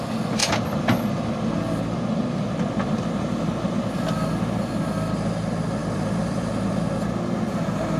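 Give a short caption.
JCB backhoe loader's diesel engine running steadily under load as the backhoe arm digs a trench.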